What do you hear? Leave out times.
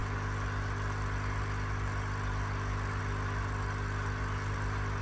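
Steady low electric hum with a soft hiss over it.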